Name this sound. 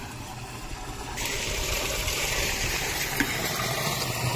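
pouring water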